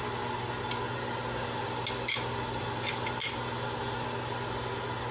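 Compression-tester hose and adapter being screwed into a spark plug hole, giving four sharp light clicks between about one and a half and three and a half seconds in, over a steady background hum.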